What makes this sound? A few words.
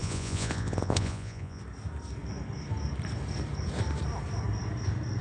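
cricket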